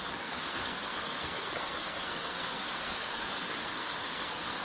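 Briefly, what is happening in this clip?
Mountain waterfalls pouring over rock ledges into shallow pools, a steady loud rush of falling water.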